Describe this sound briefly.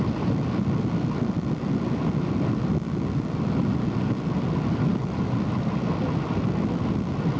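Steady low rumble of a vehicle in motion, with no separate events standing out.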